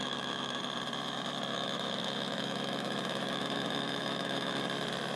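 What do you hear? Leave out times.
Small engines of a twin-engine radio-controlled Canadair model aircraft running with propellers turning.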